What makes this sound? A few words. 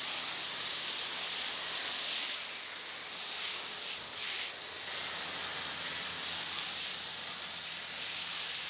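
pressure washer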